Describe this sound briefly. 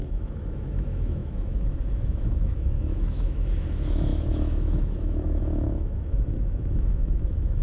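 Car being driven on a short test run after a minor collision.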